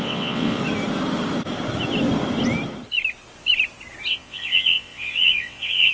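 Milky drink pouring from a jug into a stemmed glass, a steady rushing pour that cuts off about two and a half seconds in. Then small birds chirp in quick, short calls.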